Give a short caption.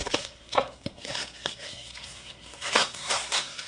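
Irregular clicks, knocks and clatter of a plastic tub, its lid and a bag being handled over a stainless-steel counter while prunes are shaken and picked out into a crock pot.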